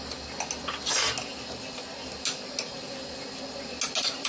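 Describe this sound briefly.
A metal fork mixing crushed potatoes in a glass baking dish: irregular clinks and scrapes of the fork against the glass, the loudest clinks with a brief ring.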